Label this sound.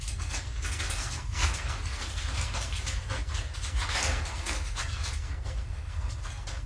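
handling noise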